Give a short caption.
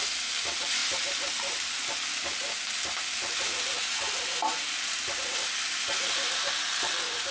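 Potato masala (onion, carrot, beetroot and peas with spices) sizzling gently in oil in a steel kadai while boiled potatoes are crumbled in by hand, with small scrapes and ticks.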